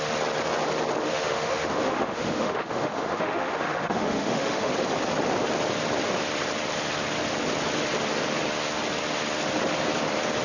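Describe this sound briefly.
Small two-stroke Mercury 3.3 outboard motor running at a steady speed, pushing an inflatable boat along during its break-in, with wind on the microphone and water rushing past the hull.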